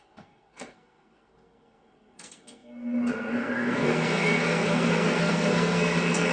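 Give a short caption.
A few light knocks from kitchen things being handled.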